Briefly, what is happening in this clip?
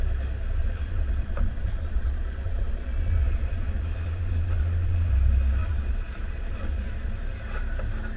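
Twin outboard motors on the stern of a sport-fishing boat idling steadily.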